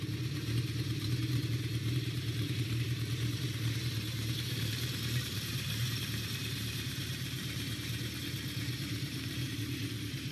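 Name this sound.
motorcycle engine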